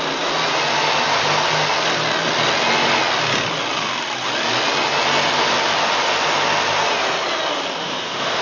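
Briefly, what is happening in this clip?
Corded electric jigsaw cutting through wooden fence slats.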